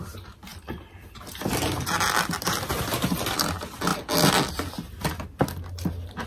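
Crinkling and rustling of food wrapping being handled, with small clicks and mouth sounds of chewing, busiest in the middle of the stretch.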